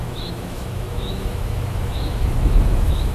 Vallarsa TN, Italia - Passo Pian delle Fugazze
passaggi di mezzi (traffico di motociclette) sulla sommità del passo